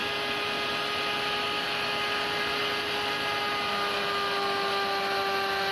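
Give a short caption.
Electric plunge router running with a steady whine as its collared bit cuts a pattern into a wooden board.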